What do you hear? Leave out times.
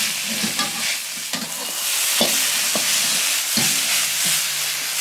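Vegetables stir-frying in a steel wok.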